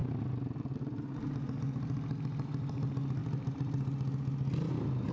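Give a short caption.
Daytona 140cc air-cooled single-cylinder engine running through a GL Racing aftermarket exhaust, a steady loud note with lots of sharp clicks and clatter, its pitch rising and falling slightly a few times as the throttle is blipped.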